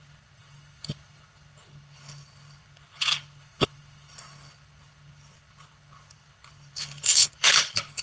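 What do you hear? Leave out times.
Small scattered clicks and taps of steel tweezers on a watch movement and its parts being handled and set down, with brief rustles of gloved fingers.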